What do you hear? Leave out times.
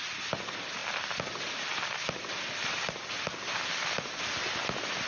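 Aerial fireworks going off: a rapid, irregular string of sharp bangs over continuous crackling.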